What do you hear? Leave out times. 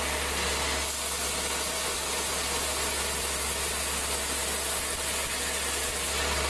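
Belt grinder running steadily while a wooden knife handle is sanded against its abrasive belt.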